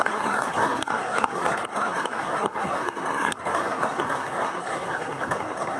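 Audience applauding, with a few sharper single claps standing out about every half second early on, and the applause easing off toward the end.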